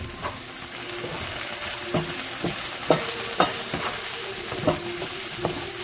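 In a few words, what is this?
frying pan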